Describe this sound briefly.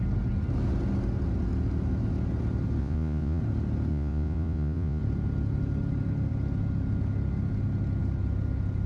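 Boeing 737-800's CFM56-7B turbofan engines heard from inside the cabin: a loud, steady rumble with a steady whine on top.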